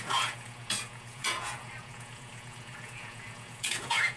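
Metal spoon stirring chicken afritada in an aluminium wok, scraping and knocking against the pan about six times, over the sizzle of the simmering tomato sauce and a steady low hum.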